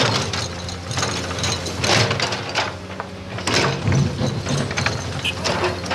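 Doosan crawler excavator's diesel engine working under load with a steady hum, while its bucket digs into earth and rock, giving several rough scraping crunches a couple of seconds apart.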